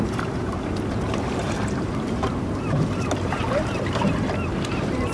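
A crew paddling a big traditional canoe: paddles dipping and splashing in calm water, with faint irregular knocks. Many short, high chirping calls sound over it throughout.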